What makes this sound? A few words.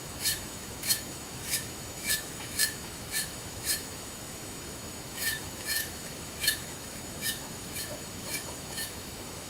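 hand tool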